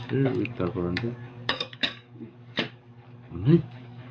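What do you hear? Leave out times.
A metal spoon clinking and scraping against a dish while someone eats, in irregular sharp clicks, over a steady low hum. Short vocal sounds, a brief word or hum, break in now and then.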